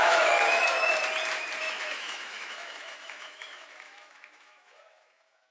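Concert audience applauding, with a few cheers among the claps, fading away over about four seconds.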